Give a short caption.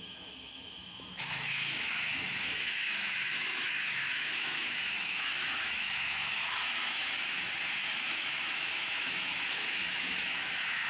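Handheld electric disc sander running steadily, its pad sanding across a pine board.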